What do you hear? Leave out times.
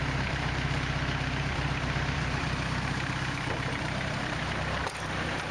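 Turbocharged Nissan KA24 2.4-litre four-cylinder idling steadily on a cold start, with the engine noise the owner tags as a rattle and is still chasing.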